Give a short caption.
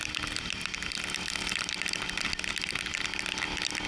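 Ducati Hypermotard's L-twin engine running at road speed.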